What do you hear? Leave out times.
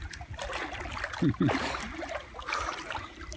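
Pond water splashing and sloshing as a person swims breaststroke-like through it. The splashing grows louder as he reaches the bank and climbs out.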